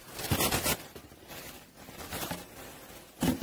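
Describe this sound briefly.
A bee smoker being packed with leaves and handled on a wooden table: bursts of rustling and scraping.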